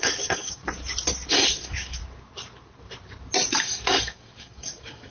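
Knife and fork clicking and scraping against a plate as a huarache is cut up, a series of short sharp clicks with a quick cluster about three and a half seconds in.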